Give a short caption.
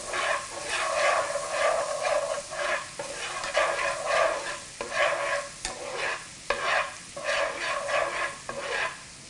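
Minced garlic sizzling in butter and oil in a nonstick pan while a metal spoon stirs and scrapes it in quick repeated strokes, with a few sharper knocks; the garlic is frying toward golden brown.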